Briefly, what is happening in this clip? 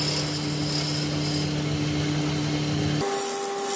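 Wood lathe running with a steady motor hum while a hand-held turning chisel scrapes and cuts the spinning wooden pestle blank.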